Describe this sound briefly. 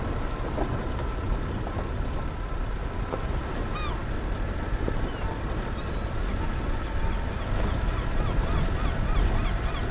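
Birds calling in repeated runs of short hooked calls over a steady low rumble.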